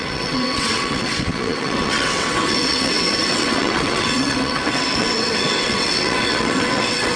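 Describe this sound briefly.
Locomotive-hauled passenger train with a DB class 101 electric locomotive rolling slowly through curved station track, its wheels squealing against the rails in several high, steady tones.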